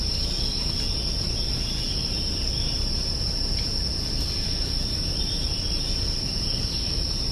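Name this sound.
insects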